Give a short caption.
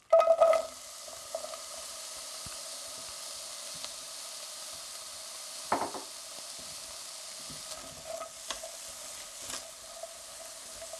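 Food frying in oil in a stainless steel pan: a quiet sizzle with spatula scrapes over a faint steady tone.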